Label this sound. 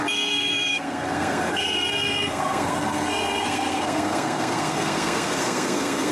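siren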